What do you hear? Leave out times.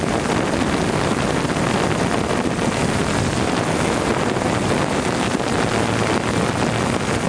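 3DR Solo quadcopter's motors and propellers running steadily, heard from the camera mounted on the drone itself, with a faint tone that wavers a little as it manoeuvres, mixed with wind noise on the microphone.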